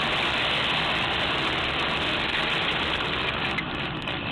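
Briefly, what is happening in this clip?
Several race ATV engines revving on the starting line.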